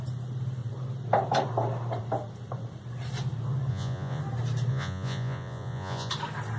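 Silicone spatula stirring flour in a glass bowl, with scattered scrapes and light knocks against the glass, densest between about one and two and a half seconds in. A steady low hum runs underneath.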